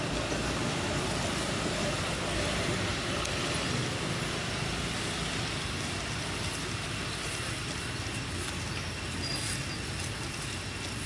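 Steady low background rumble, like distant road traffic, with a few faint light ticks.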